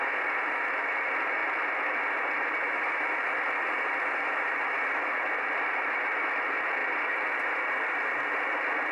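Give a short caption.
Steady shortwave static hiss from an Icom IC-R8500 receiver in upper sideband on 14.582 MHz, with no voice on the channel. The hiss is thin and narrow, cut off above and below by the receiver's sideband filter.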